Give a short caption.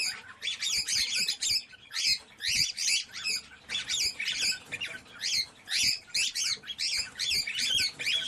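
Cockatiels chirping and squawking in a dense, continuous stream of short calls.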